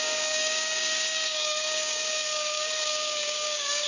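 Small rotary cutoff-wheel tool running at full speed, a steady high whine over a hiss, cutting off a protruding hardened-steel helicoil thread-insert coil. Its pitch sags slightly near the end as the wheel bears on the work.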